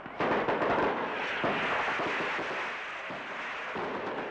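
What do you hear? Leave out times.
Fireworks going off: a dense run of firecracker bangs and crackling.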